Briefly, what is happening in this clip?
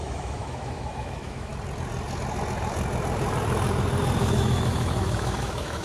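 Class 37 diesel locomotives working hard under power, their English Electric V12 engines building to a heavy rumble as they approach and pass.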